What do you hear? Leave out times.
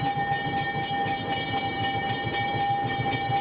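Narrow-gauge diesel locomotive running close by, a loud steady engine sound with a high whine over a fast even pulsing, as the train's cars roll past.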